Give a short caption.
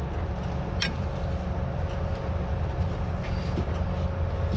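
Tractor engine running steadily at idle under scattered knocks and scrapes as clumps of mud and corn stalks are knocked off the blades of a disc harrow.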